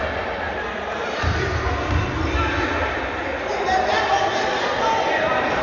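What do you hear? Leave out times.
Basketball bouncing on a hardwood gym floor, with players' and spectators' voices echoing around a large gym.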